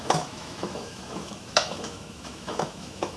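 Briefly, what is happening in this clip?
Irregular metallic clicks and clanks as the flywheel of a small Thompson model engine is turned over by hand to start it; the engine does not catch and run.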